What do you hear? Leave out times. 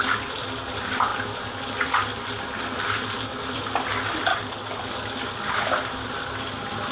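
Water running into a bathtub as the tub is rinsed of cleaner, a steady rush with irregular splashes.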